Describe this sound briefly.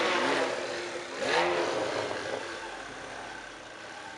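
Ferrari 612 Scaglietti's V12 pulling away.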